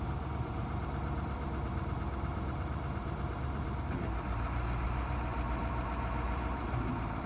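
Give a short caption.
Diesel engine of a 1995 International dump truck idling steadily while the dump bed is raised and tilted.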